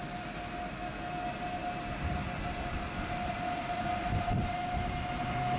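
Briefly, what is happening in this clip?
Siemens EuroSprinter electric locomotive (PKP Intercity EU44 Husarz) drawing a passenger train slowly into a station, with rumbling running noise and a steady high whine.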